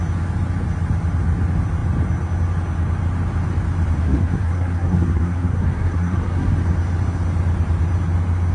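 Boat engine running steadily under way with a low, even drone, over the rush of wind and of water churning in the wake.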